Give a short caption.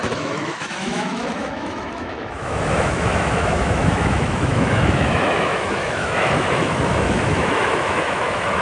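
Aircraft flying past: a loud, steady rush of engine noise with repeated sweeping changes in pitch.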